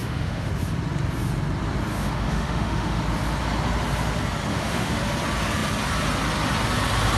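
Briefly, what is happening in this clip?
Roadside traffic: heavy diesel trucks and motorbikes passing, with a steady low engine rumble.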